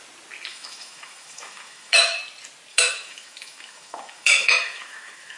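Metal spoon scraping and clinking against a ceramic bowl while scooping food. About four sharp clinks come from two seconds in, and the last two are close together and loudest.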